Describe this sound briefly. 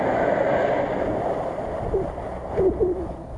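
Off-road 4x4 engine revving as the vehicle ploughs through a flooded, muddy field, with water splashing and sloshing around it. The engine note climbs.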